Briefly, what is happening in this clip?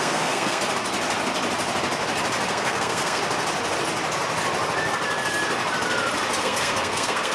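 Big Thunder Mountain Railroad mine-train roller coaster running on its track, a steady loud rumble of the train's wheels and cars.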